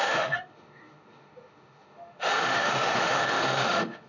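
Two Lion industrial coverstitch machine sewing a five-thread double-sided coverstitch in short runs. A brief run ends about half a second in. A second, steady run of about a second and a half starts just before the halfway point.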